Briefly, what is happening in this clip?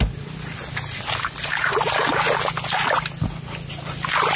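A small plastic bowl scooping and pouring muddy water, in a run of irregular splashes and sloshes.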